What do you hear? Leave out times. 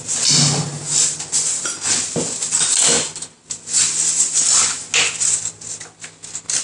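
Scattered clicks, taps and rustles of hands handling tools and the camera.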